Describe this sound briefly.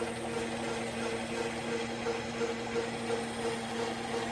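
South Bend metal lathe running under power: a steady mechanical whir with a regular beat.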